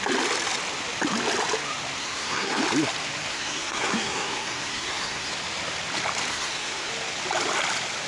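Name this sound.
fish in net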